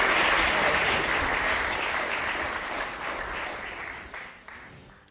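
Theatre audience applauding, the clapping thinning out and fading away until it drops to silence near the end.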